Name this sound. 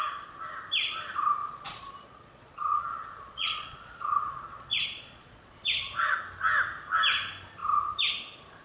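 bird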